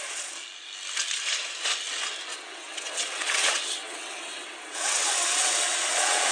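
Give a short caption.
CAT 501HD tracked harvester running, its Fabtek four-roller head processing a felled tree.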